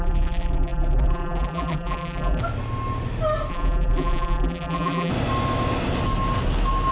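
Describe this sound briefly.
Flatbed tow truck's engine running as it manoeuvres, heard from inside the cab.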